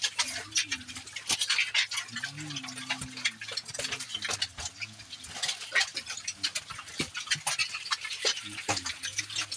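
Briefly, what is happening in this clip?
Several piglets eating tomatoes and vegetable scraps, a steady irregular clicking of chewing and smacking. Low grunts break in now and then.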